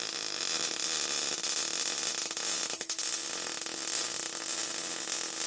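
Electric arc welding on a steel part: a short sharp crack as the arc strikes, then a steady crackling hiss with a faint hum under it.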